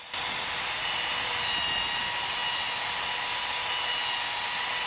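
Compact trim router running at speed while routing mortises into a wooden rail, a loud steady high whine that comes in abruptly just after the start. The router is so close to the camera's microphone that it overloads the recording.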